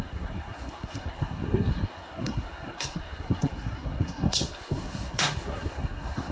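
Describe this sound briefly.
Handling sounds of a black elastic running waist belt with a plastic buckle being moved about on a wooden table: dull knocks and rustling throughout.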